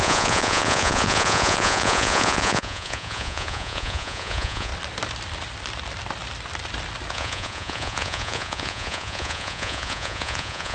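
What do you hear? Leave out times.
Heavy rain falling, with many separate drop hits.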